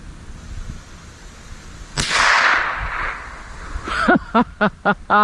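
A single rifle shot about one and a half seconds in, a sharp crack whose echo dies away over about a second. Near the end comes a quick run of short, pitched calls, about five a second.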